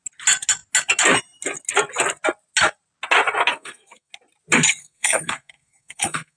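Steel parts of a Mahindra Novo 605 tractor's rear hydraulic control clicking and clinking together as a shaft is fitted into its cast housing: irregular light taps and knocks, a few with a short metallic ring.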